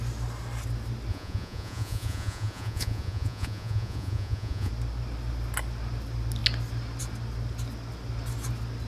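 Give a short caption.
Felt-tip marker drawing on paper: faint scratchy strokes with scattered light clicks and taps, over a steady low hum.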